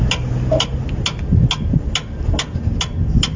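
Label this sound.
wrench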